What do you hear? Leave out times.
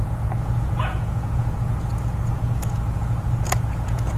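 Dogs eating thrown snack pieces on gravel ground.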